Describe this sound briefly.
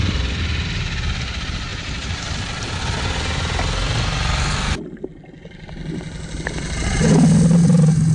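Small boat's outboard motor running, first heard above water as a dense rushing noise with a low engine rumble.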